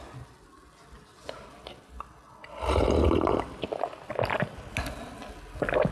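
Close-miked mouth sounds of eating porridge: chewing, with one loud noisy burst lasting under a second about three seconds in, then a few short sharp clicks.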